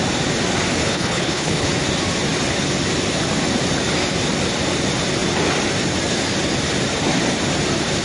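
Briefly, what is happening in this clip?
Steady, loud machinery roar with no clear rhythm or change in pitch, with a few faint voices in the background.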